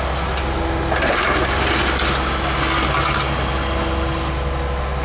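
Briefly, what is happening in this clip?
Yanmar mini excavator's diesel engine running steadily as the machine digs rubble.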